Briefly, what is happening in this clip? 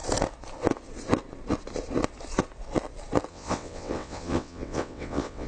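Shaved ice being bitten and chewed: a dense, continuous run of crisp crunches and crackles.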